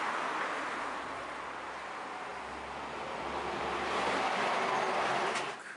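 Road traffic passing: the noise of a vehicle swells to its loudest about four and a half seconds in, then falls away quickly.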